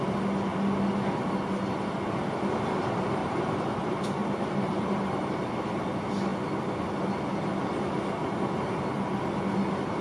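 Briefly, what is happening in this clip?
Steady running noise of an electric intercity train at speed, heard inside the driver's cab, with a constant low hum.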